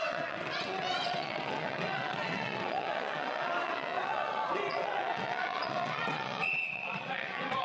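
Basketball bouncing on a hardwood gym floor during play, with many overlapping children's and spectators' voices echoing in the gym. A short high tone sounds about six and a half seconds in.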